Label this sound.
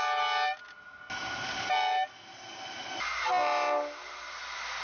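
train horn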